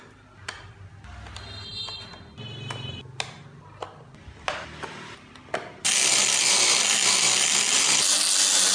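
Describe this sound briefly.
Handheld power tool cutting and grinding into wood. A few scattered knocks come first.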